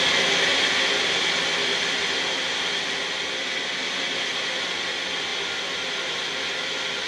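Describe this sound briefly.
Electric kitchen blender running continuously as it blends a thick homemade hair mask mixture.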